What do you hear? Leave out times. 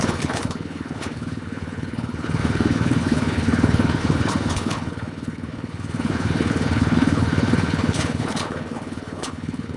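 Coconut shell-paring machine running, its toothed cutter drum grinding against a coconut held to it by hand over the steady hum of the machine's motor.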